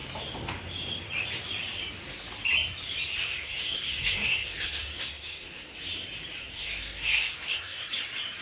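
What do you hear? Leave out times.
A flock of budgerigars chattering together: a steady, dense stream of many overlapping warbling chirps and squeaks.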